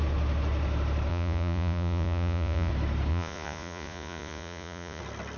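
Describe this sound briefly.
Universal U445 DT 4x4 tractor's diesel engine running steadily while it drives a rotary tiller through garden soil.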